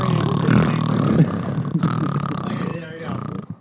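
Speech: several men talking over one another, with laughter mixed in.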